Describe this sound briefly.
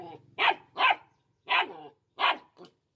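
Belgian Malinois puppy barking in short sharp yaps mixed with longer growls while play-fighting.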